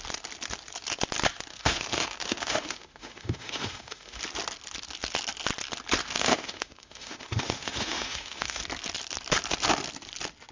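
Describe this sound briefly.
Foil trading-card pack wrappers being torn open and crumpled by hand: a continuous, irregular crinkling full of sharp crackles.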